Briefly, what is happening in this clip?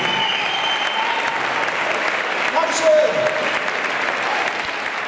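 Audience applauding steadily throughout, with scattered shouts and high whistles from the crowd.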